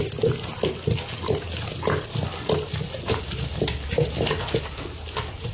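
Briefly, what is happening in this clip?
A ragado, a traditional stone masala grinder, grinding wet spice paste.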